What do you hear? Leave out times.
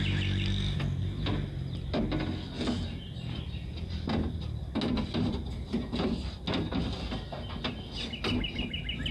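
Scattered light knocks and clicks as a replacement door window glass is handled and worked down into a pickup truck's door frame. A bird trills several times in the background.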